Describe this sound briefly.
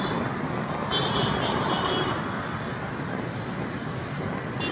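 Busy city street traffic: car, motorbike and bus engines running steadily as vehicles pass.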